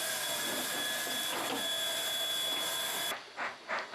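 Steady steam hiss with a high steady tone from the standing SNCF 141 R 420 Mikado steam locomotive, with a couple of light clicks. About three seconds in it gives way to the locomotive working under steam, its exhaust beating about three to four times a second.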